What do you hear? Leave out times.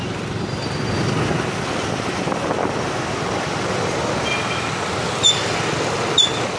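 Motorbike traffic heard from a moving motorbike on a busy city street: steady engine and road noise.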